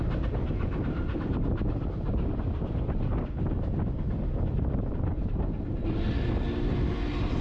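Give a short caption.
Passenger train rolling along the track: a steady rumble with the clickety-clack of wheels over rail joints.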